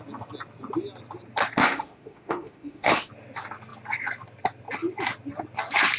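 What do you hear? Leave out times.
Plastic shrink-wrap crinkling and cardboard rustling in irregular bursts as sealed trading-card boxes and packs are cut open and unwrapped by hand.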